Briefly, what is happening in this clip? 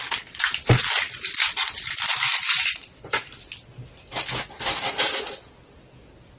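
Tiny plastic beads sprinkled by hand into a glass baking dish.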